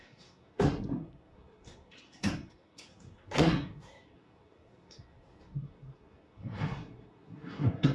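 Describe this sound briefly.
Wooden wall-folding Murphy bed being folded up into its cabinet: a series of knocks and bumps of wooden panels.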